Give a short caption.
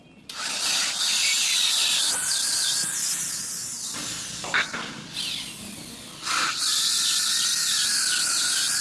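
Corded electric drill boring into a round wooden block.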